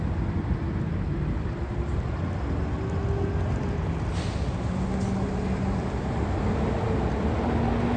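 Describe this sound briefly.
Heavy diesel trucks pulling away one after another, engines revving with the pitch rising and falling several times over a steady low rumble.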